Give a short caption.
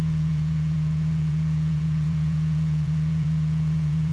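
Weight-shift trike microlight's engine and pusher propeller in flight, a loud, steady drone.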